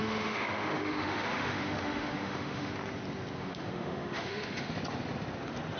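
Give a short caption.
Outdoor traffic noise.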